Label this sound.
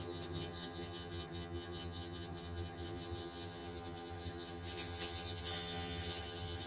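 cricket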